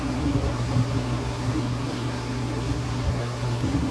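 Steady low background hum with a faint constant tone, and a few faint small knocks from handling.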